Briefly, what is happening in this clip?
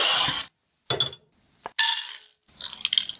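Close-up kitchen handling sounds, short and irregular: granulated sugar pouring onto raspberries, a spatula stirring white chocolate chips and cream in a small pot, and utensils scraping and tapping.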